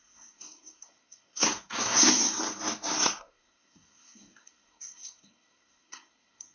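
Unpacking noises: packing material rustling in one loud burst of about two seconds, starting about one and a half seconds in, with scattered light clicks and taps of plastic containers being handled and set down.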